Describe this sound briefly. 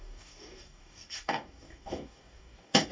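A few light clicks and knocks.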